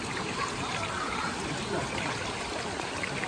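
Mountain stream water trickling and flowing over rocks, a steady rushing hiss.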